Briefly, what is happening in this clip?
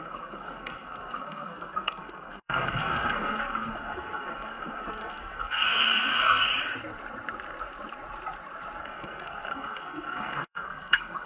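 Scuba diver breathing through a regulator underwater.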